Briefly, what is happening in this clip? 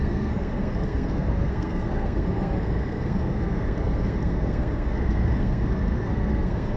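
500 Series Shinkansen running at speed, heard from inside the passenger cabin: a steady, loud rumble of wheels and air with a faint high hum above it.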